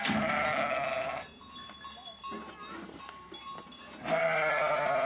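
Sheep in a flock bleating: two long, wavering bleats, one at the start and a second about four seconds in.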